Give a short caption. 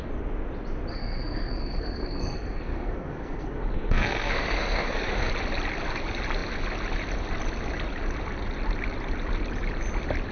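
Sambar deer stag moving in a shallow muddy wallow, with soft sloshing and trickling of water.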